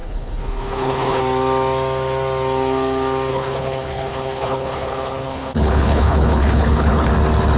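Handheld two-stroke leaf blower running at a steady high speed, blowing dust off a combine header. About five and a half seconds in it cuts off abruptly to a louder low rumble.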